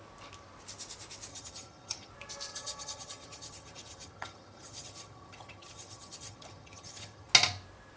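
Toothbrush bristles scrubbing a crawfish shell in quick back-and-forth strokes, in several short bouts. Near the end there is one sharp, louder knock as the plastic brush is set down against the stainless-steel bowl.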